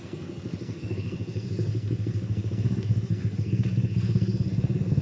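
Daihatsu Gran Max pickup's engine running just after being started, getting steadily louder as it revs.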